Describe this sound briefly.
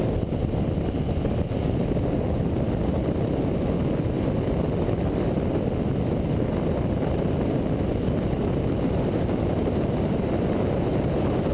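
Motorcycle cruising at a steady road speed. A steady low rumble of wind on the microphone mixes with the engine and does not change.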